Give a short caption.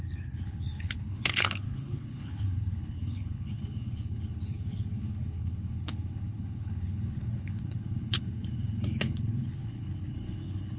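Steady low rumble in the background.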